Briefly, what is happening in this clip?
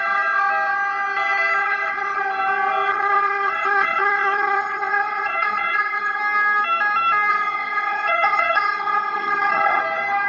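Several ambulance and emergency-car sirens sounding together as a convoy passes: overlapping two-tone sirens switching steadily between their notes.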